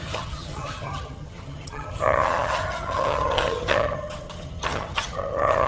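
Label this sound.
animal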